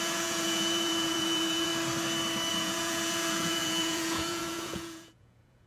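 Black+Decker Dustbuster lithium handheld vacuum running at speed, a steady motor whine over a rush of air as it picks up PVC sawdust. It cuts off suddenly near the end, leaving only faint room tone.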